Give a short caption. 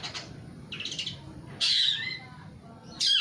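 Long-tailed shrike (cendet) singing loudly in repeated bursts of harsh, rapid, high chattering notes, separated by short pauses.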